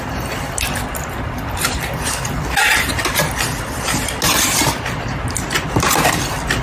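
Metal spoon clinking and scraping against a stainless steel tray of papaya salad, with three louder clinks in the middle and small clicks and rustles of food between.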